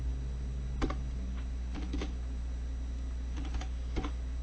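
Typing on a computer keyboard: sparse, irregular keystrokes, some in quick little clusters, over a steady low hum.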